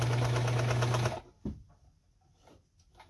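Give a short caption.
A Kenmore 158.17740 sewing machine running at speed through a test seam: its motor gives a steady hum under a rapid, even needle clatter.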